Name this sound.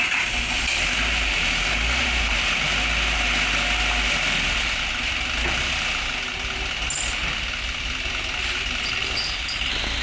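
truck engine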